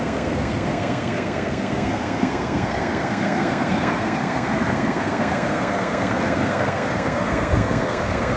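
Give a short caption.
Floodwater from an overflowing lake rushing steadily.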